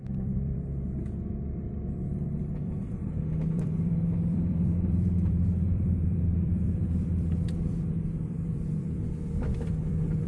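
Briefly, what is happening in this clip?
A motor vehicle's engine and road noise heard from inside the cabin, a steady low hum whose pitch drifts slightly.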